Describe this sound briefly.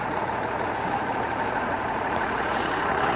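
Loaded Tata tipper truck's diesel engine running.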